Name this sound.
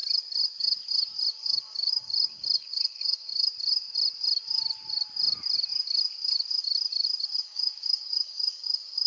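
cricket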